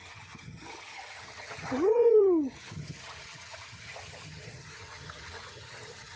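Water splashing and lapping at the river's edge as a hooked catfish is landed by hand. About two seconds in, one loud drawn-out whoop rises then falls in pitch.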